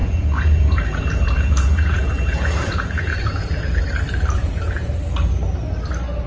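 Water dripping and trickling from the outlet of a small inline water filter into a plastic cup as muddy water is squeezed through it, in many short irregular drips over a low steady hum.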